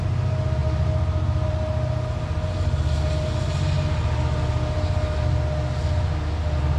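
Freight train's diesel-electric locomotives passing at close range, a deep, steady engine rumble with a steady higher tone over it.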